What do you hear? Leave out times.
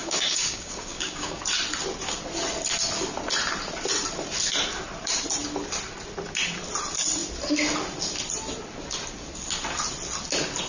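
Several children chewing popcorn and sauce-dipped French fries.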